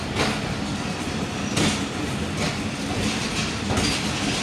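Passenger train running through a station, heard at an open coach doorway: a steady rumble of wheels on the rails with irregular sharp clacks from the track, the loudest a little under two seconds in.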